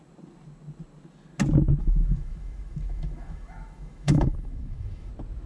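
Plastic windshield-cowl retaining clips being worked loose with pliers: two sharp snaps about two and a half seconds apart, with fainter clicks of the tool against the cowl and a low rumble between them.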